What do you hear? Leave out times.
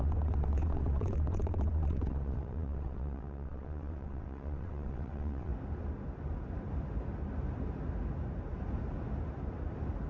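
Steady road and engine noise heard inside a moving car's cabin.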